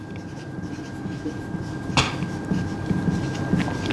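Marker pen writing on a whiteboard: faint scratching strokes as a word is written, with one sharper stroke about two seconds in.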